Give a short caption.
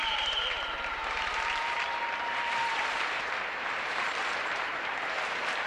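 Indoor arena crowd noise with scattered voices.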